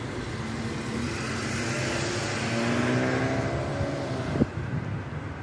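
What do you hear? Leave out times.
Car traffic passing along a street.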